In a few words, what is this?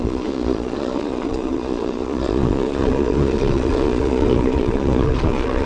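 bike riding noise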